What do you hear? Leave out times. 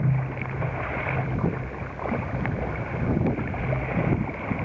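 Wind blowing across the microphone and choppy waves splashing irregularly against a sit-on-top fishing kayak's hull as it moves through rough water.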